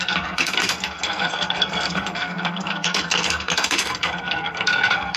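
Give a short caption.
Many marbles rolling and clattering down wooden wavy-grooved marble-run tracks: a steady rolling rumble with dense clicks of balls knocking against each other and the wood.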